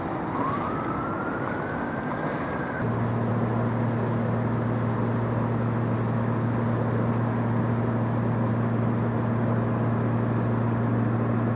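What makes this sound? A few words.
siren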